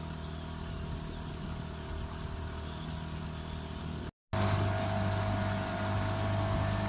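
Boat motor running steadily under way, a steady hum that comes in louder after a brief dropout about halfway through. Before the dropout there is a quieter steady hum.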